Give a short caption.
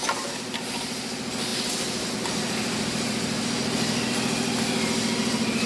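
Automatic pneumatic PVC conduit pipe bending machine running: a steady machine hum under long hisses of compressed air.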